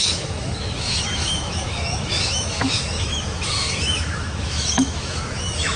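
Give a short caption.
A mix of wild birds chirping and calling over one another, all high-pitched short notes, over a steady low hum.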